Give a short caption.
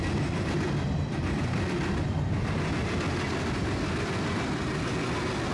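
Canadian National mixed freight train's tank cars and covered hoppers rolling past close by: a loud, steady rumble and clatter of steel wheels on the rails.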